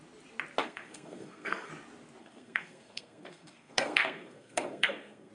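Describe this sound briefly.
Sharp clicks of three-cushion carom billiard balls: cue tips striking cue balls and balls knocking into each other and the cushions. There are about a dozen clicks at uneven intervals.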